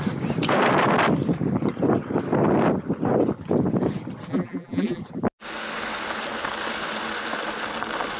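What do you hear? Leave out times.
Loaded touring bicycle rolling over a rough gravel track: tyres crunching on loose stones and the bike and its bags rattling and knocking irregularly, with wind buffeting the microphone.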